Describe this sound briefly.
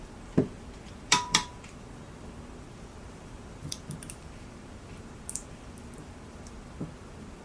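Kitchen handling sounds as Worcestershire sauce is measured into a cooking pot: small clicks.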